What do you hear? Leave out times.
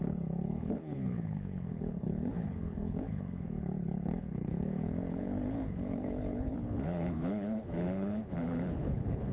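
Honda CRF250 dirt bike engine being ridden hard, revving up and down over and over, its pitch rising and falling with throttle and gear changes.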